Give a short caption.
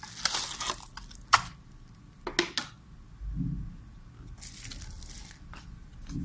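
Unboxing noises: a cardboard box and bubble wrap being handled, with irregular crinkling, rustling and light taps as the packaging is opened and the parts are pulled out. A faint steady low hum runs underneath.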